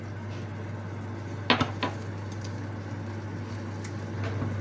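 Cooking at a frying pan of tomato sauce: two sharp knocks close together just under two seconds in, then the quiet scrape of a wooden spoon stirring the sauce, over a steady low hum.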